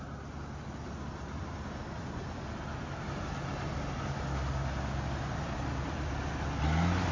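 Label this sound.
engine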